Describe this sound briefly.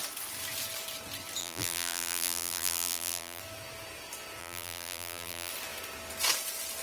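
Vacuum cleaner running with a steady motor whine.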